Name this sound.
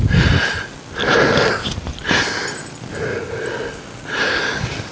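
breathing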